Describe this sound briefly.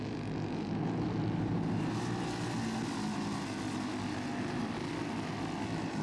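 Several Briggs & Stratton flathead racing kart engines run at racing speed as the pack goes round the oval, a steady, overlapping drone.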